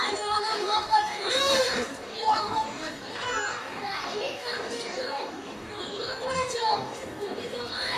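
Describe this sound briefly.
Voices speaking stage dialogue in a large hall, with audience chatter underneath.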